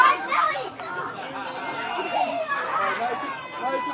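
Several children's voices talking and chattering over one another, the words indistinct.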